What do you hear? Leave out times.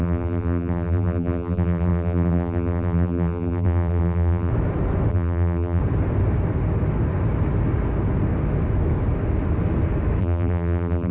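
Steady road and engine noise inside a car cruising at highway speed, with a constant low hum under the tyre rush.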